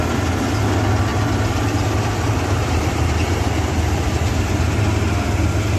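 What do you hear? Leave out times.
A combine harvester's diesel engine runs steadily with a strong low hum.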